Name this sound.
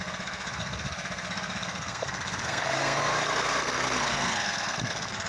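motorized bicycle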